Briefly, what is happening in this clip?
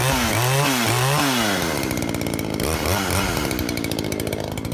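Modified Poulan 2150 Woodsman two-stroke chainsaw running.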